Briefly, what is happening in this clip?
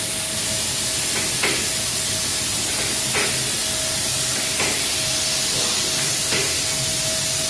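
An automatic car wash machine spraying water onto a car.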